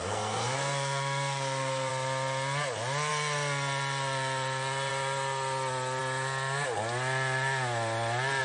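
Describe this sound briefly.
Chinese-made two-stroke chainsaw running at high revs while cutting wood.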